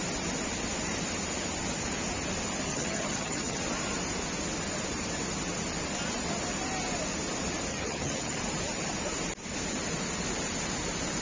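Kaigal waterfall in full flood: a loud, steady rush of a large volume of water pouring over rock into a churning pool, with a momentary dip about nine seconds in.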